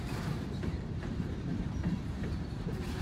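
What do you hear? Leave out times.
A mixed-manifest freight train's cars rolling past with a steady heavy rumble, with a few sharp clacks from the wheels on the track.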